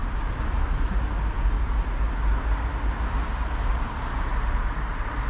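Steady outdoor noise of road traffic: a constant hiss over a low rumble, with no single event standing out.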